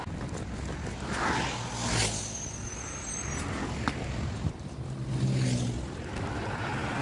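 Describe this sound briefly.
Road traffic on a city street.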